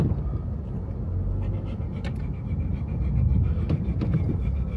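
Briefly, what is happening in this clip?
Low, steady rumble of a car driving slowly, heard from inside the cabin, with a handful of sharp clicks and taps scattered through it.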